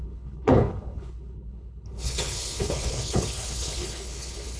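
A clunk of a pot or crock about a second in, then a kitchen tap running water in a steady hiss from about two seconds in, with a couple of light knocks: the slow cooker's crock of pinto beans being filled with water.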